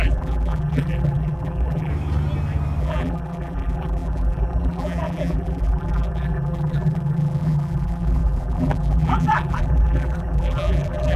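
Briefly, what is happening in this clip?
Players' voices calling and shouting across a cricket field.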